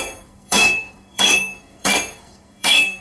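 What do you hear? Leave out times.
Hand hammer forging a red-hot 1 cm round steel bar on an anvil, working one half of the split bar.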